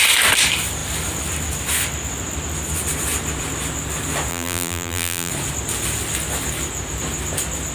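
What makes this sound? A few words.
artificial flowers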